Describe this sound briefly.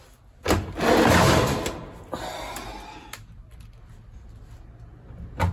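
Working noises from screwing a tumble dryer back together.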